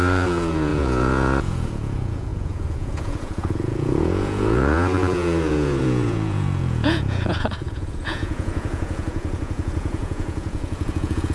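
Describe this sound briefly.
Motorcycle engine running while riding, its pitch falling and rising several times as the throttle is closed and opened.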